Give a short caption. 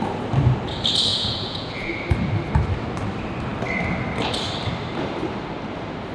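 Basketball play on an indoor court: several short, high sneaker squeaks, some sliding in pitch, with a few dull ball bounces under a steady hum of the hall.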